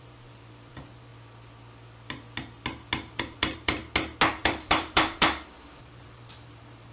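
Upholstery tack hammer driving tacks through jute webbing into an oak chair's seat rail: one light tap, then about a dozen quick strikes at roughly four a second that grow louder, then stop.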